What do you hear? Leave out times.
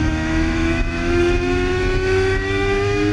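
Kawasaki ZX-6R sportbike's inline-four engine heard onboard at track speed, with wind noise underneath.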